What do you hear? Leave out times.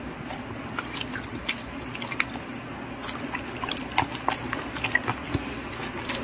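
Dogs chewing and smacking their mouths as they eat soft pieces of steamed sweet potato from a hand: faint, irregular small clicks and smacks.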